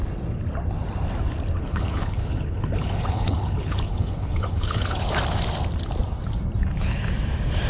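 Wind rumbling on the microphone, with splashing and scuffling as a hooked catfish is pulled through the shallow edge of a pond and dragged onto the grass.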